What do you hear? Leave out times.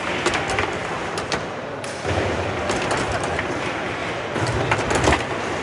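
Foosball table in play: the ball struck and knocked about by the rod-mounted players.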